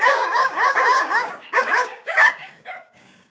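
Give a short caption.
Two large white dogs barking and yelping at each other as they tussle, almost without a break.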